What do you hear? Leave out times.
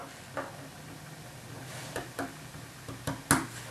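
Light clicks and taps of a small plastic Nendoroid figure and its parts being handled and set on a tabletop: a dozen or so short knocks.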